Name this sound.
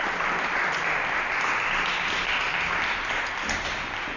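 audience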